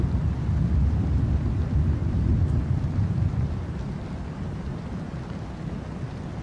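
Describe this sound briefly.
Thunderstorm: steady rain with rolling thunder.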